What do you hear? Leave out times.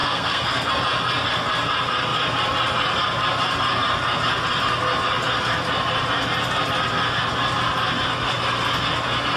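Model train running on the layout's track: a steady rolling rumble with a fast, regular ripple, over a steady low hum.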